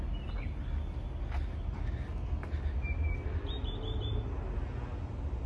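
Small birds chirping: short high notes, with a quick run of four chirps about two-thirds of the way through, over a low steady rumble.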